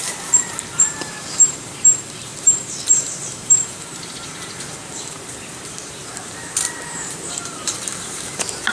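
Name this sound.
rooster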